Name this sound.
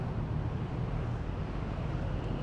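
road traffic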